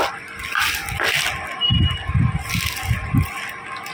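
Handling noise close to the microphone: a few sharp clicks and rustles in the first second, then a short run of soft low knocks.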